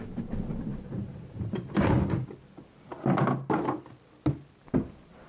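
A low rumbling hum, then a string of about five sharp thumps and knocks, the loudest about one and a half seconds in.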